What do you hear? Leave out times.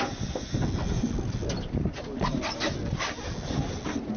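Steady low rumble and hiss of wind and sea on a fishing boat's open deck, with irregular knocks and clicks scattered through it.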